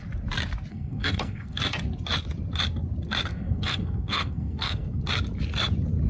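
Hand-twisted seasoning grinder ratcheting as it grinds over the camp oven, a regular click about twice a second.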